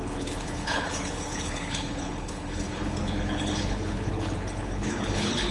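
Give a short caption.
Heavy vehicle engine running steadily.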